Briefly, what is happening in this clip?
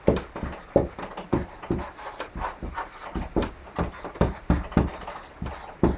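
Dry-erase marker writing on a whiteboard: faint, irregular short strokes and taps as words are written.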